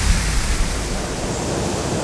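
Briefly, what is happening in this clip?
Steady hiss from a Rode VideoMicro shotgun microphone with its sound boosted in editing: the microphone's own noise floor and outdoor ambience.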